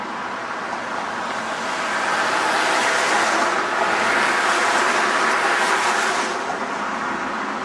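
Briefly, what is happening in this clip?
Road traffic: several cars passing in turn, each a slow swell and fade of tyre and engine noise.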